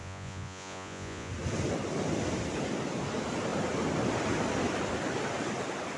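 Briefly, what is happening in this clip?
Small sea waves lapping and washing over a pebble and rock shoreline.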